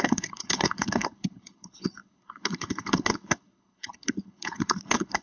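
Typing on a computer keyboard: quick runs of keystrokes in three spells, with short pauses between them.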